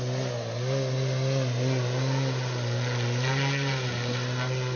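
Electric-powered Extra 330 aerobatic model aircraft hanging nose-up in a hover, its electric motor and variable-pitch propeller giving a steady drone whose pitch rises and falls gently.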